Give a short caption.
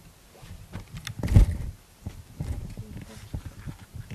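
Handling noise close to the microphone: irregular rubbing and soft thumps.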